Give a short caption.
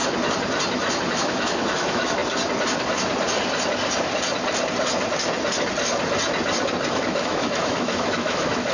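Shay geared steam locomotive running, heard from inside its cab.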